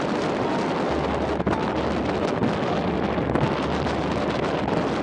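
Storm wind buffeting the microphone, with a low rumble that comes in about a second in, over the steady rush of heavy surf breaking on a rocky shore.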